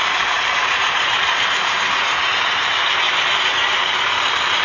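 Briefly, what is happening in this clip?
HO scale model trains running on the track: a steady whirring and clatter of small metal wheels on rail and locomotive motors and gears.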